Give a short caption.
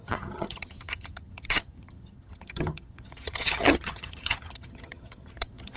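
Foil Pokémon booster-pack wrapper crinkling and tearing open by hand.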